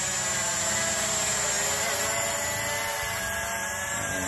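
TC-3 toy quadcopter's small motors and propellers whining steadily as it hovers, the pitch wavering slightly as it is pushed about by gusts. Wind buffets the microphone underneath.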